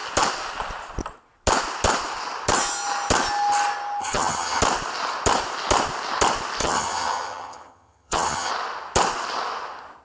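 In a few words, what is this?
pistol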